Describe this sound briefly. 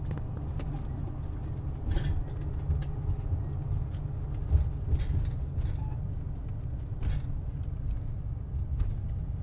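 Steady low rumble of a car's engine and tyres heard from inside the cabin while driving, with a few faint clicks.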